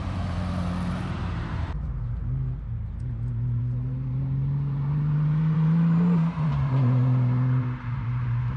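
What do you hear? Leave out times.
A string of car engines edited together with abrupt cuts. Cars drive past and accelerate, their engine notes rising in pitch.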